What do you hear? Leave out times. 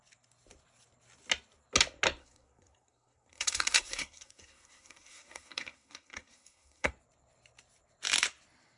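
Tarot deck shuffled by hand: irregular short bursts of card noise as the cards are riffled and tapped together.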